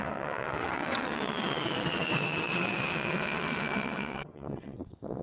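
A-10 Thunderbolt II's twin TF34 turbofan engines passing overhead: the jet rush swells and a high fan whine slides steadily down in pitch as the aircraft goes by. The sound cuts off abruptly about four and a half seconds in, leaving fainter, uneven noise.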